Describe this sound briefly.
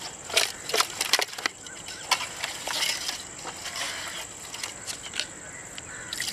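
Pieces of cut rohu fish knocking and clicking against a metal pot as they are handled.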